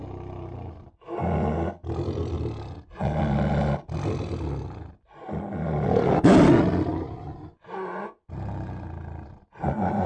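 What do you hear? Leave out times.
Big cats roaring.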